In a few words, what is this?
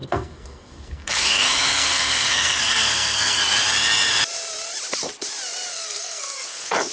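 electric drill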